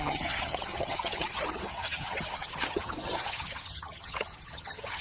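Bare feet splashing and sloshing step by step through shallow water and mud in a flooded rice paddy.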